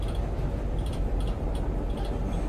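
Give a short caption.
Tyne and Wear Metrocar running along the track, heard from inside the front of the car: a steady low rumble of wheels and running gear with scattered clicks and knocks.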